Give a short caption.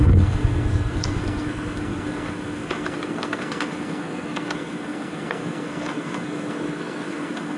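Handling noise from hands working the wiring connectors on a tube amplifier's circuit board.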